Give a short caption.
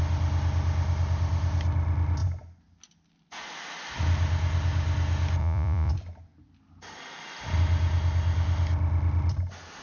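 Small electric airbrush compressor running with a steady hum and hiss.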